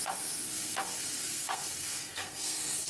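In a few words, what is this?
hammer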